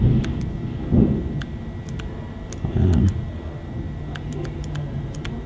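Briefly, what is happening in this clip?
S Pen stylus tip tapping and dragging on the Samsung Galaxy Note 2's glass touchscreen while handwriting, giving many small irregular clicks, with a few soft low thuds among them.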